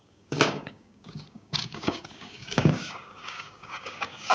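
Cardboard product box being handled and shifted about by hand: a series of irregular rustles, scrapes and light knocks.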